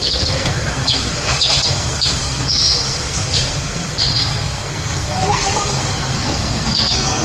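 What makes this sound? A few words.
bird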